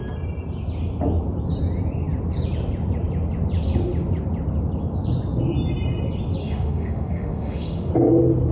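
Several songbirds chirping and calling, short repeated phrases, over a low steady background noise. A brief louder sound comes near the end.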